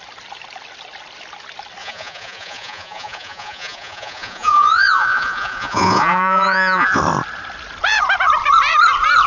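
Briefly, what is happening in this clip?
Farmyard bird calls, goose honks and chicken clucks.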